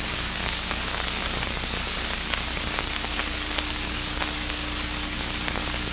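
Steady hiss with scattered faint crackles and a low hum: the background noise of an old film's soundtrack.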